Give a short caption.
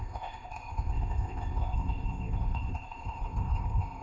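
Many small bells clinking and jingling without a break.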